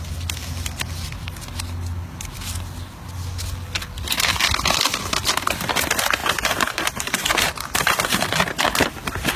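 Packaging being handled, crinkling and crackling irregularly from about three and a half seconds in, after a low steady hum at the start.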